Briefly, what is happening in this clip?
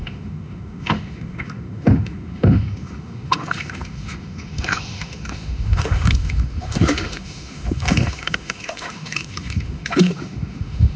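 Scattered knocks and thumps against a kayak's hull as gear is moved about.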